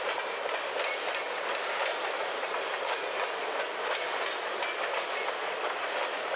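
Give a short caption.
Freight train of covered hopper cars rolling past at steady speed: a continuous steel-wheel-on-rail running noise with many quick clicks as the wheels cross rail joints.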